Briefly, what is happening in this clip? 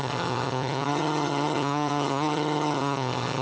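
Homelite Super XL-925 82cc chainsaw, its governor blocked off, running at full throttle while cutting through a large log. The engine note holds steady with slight wavers.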